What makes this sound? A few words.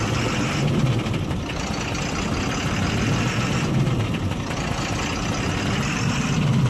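truck engine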